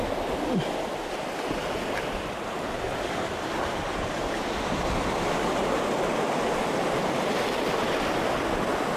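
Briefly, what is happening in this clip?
Sea waves washing and breaking over shoreline rocks in a steady surging wash.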